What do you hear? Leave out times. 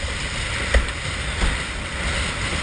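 Wind buffeting a head-mounted camera's microphone over the steady rush and splash of water along a sailing windsurf board.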